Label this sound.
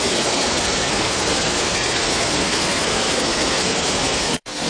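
waterfall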